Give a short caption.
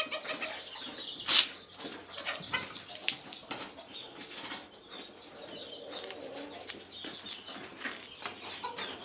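Chickens scuffling: repeated wing flaps and sharp knocks, with short clucks and squawks.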